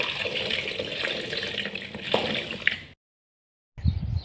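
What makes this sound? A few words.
tap water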